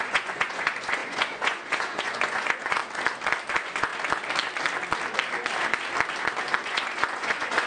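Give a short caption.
Audience applauding, a steady, dense clapping that goes on throughout.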